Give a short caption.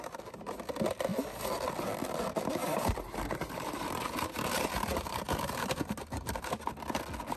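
Clear plastic blister packaging of a die-cast toy crinkling and crackling as it is pried open by hand, with many small clicks and a few louder snaps of the plastic.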